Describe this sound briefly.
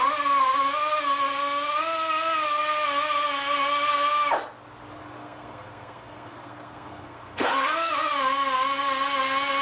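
Pneumatic air grinder driving a small wire wheel into the T-slots of a rusty cast iron faceplate: a steady high whine with air hiss, its pitch sagging when the wheel is pressed into the work.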